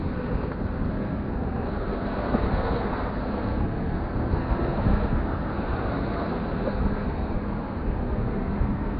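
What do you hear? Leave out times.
Wind buffeting the microphone over small waves washing against a rocky seawall.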